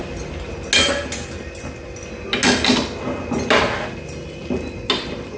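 A steel bowl, spoon and tongs knocking against a metal cooking pot as raw chicken pieces are tipped into the masala and stirred in: about six sharp metallic clanks at uneven intervals.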